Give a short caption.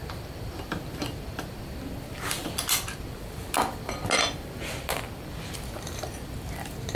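Scattered metal clinks and knocks from a long hand tool and hands working on an inverter air-conditioner compressor and its accumulator.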